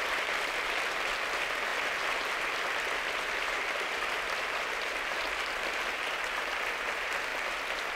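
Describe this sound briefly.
Audience applauding.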